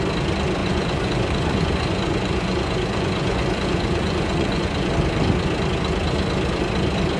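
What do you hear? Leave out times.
Kashima Rinkai Railway 6000 series diesel railcar under way, heard from inside the passenger cabin: a steady engine drone with running noise from the wheels on the rails.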